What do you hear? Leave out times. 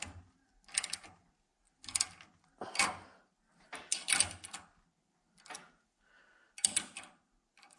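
A wrench tightening a nut down hard on a bolt through a steel gear and stacked fender washers held in a bench vise.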